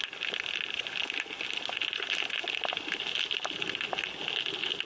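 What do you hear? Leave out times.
Underwater reef ambience recorded by a submerged camera: a dense, steady crackle of fine clicks with a hiss.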